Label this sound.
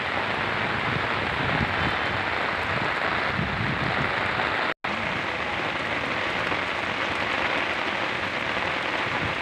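rain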